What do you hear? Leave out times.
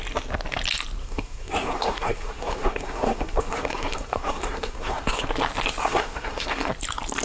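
Close-miked eating of pan-fried dumplings: biting and chewing through their crisp browned skins, a dense, steady stream of small crunches and crackles.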